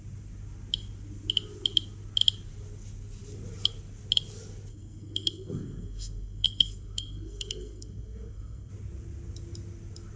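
Geiger-counter dosimeter's built-in speaker giving short, sharp clicks at uneven intervals, roughly two a second, each click one counted particle of background radiation.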